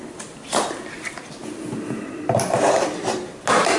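A 21700 lithium-ion cell being pushed into a spring-loaded slot of an XTAR VC8 battery charger: a light click, a second or so of scraping and handling, then two sharp clicks near the end as the cell seats.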